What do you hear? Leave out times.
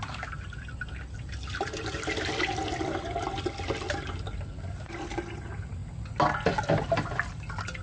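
Watermelon juice poured from a plastic jug through a metal sieve into a glass pitcher, in repeated splashing pours with short breaks between jugfuls.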